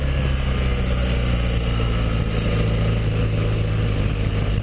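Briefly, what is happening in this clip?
BMW R1200R flat-twin motorcycle engine running at road speed, heard from the rider's seat over a steady rush of wind noise. The engine note falls and rises several times as the bike slows for bends and pulls away again.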